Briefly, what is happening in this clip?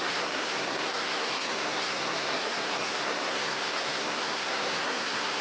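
Heavy rain falling: a loud, steady hiss.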